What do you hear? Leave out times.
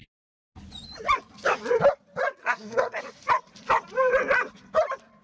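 A dog barking repeatedly at a cat.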